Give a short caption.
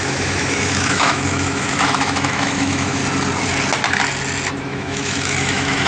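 Battery-powered toy bullet train running around a plastic track: a steady small-motor whir and rattle of its wheels on the track.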